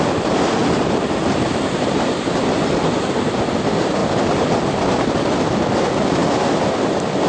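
Steady rush of surf mixed with wind blowing across the microphone.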